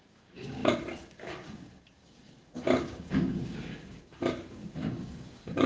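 Pigs grunting as a sow nurses her piglets: four short, louder calls come about every one and a half to two seconds, with softer grunting between them.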